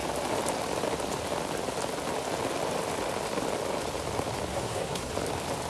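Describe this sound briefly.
Heavy rain pouring steadily onto flooded pavement, a constant dense hiss of downpour.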